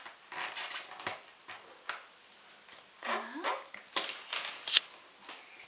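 Latex modelling balloons rubbing and squeaking under fingers as they are handled and pressed, in several short bursts.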